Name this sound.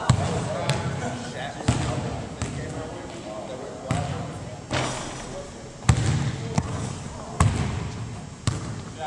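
basketball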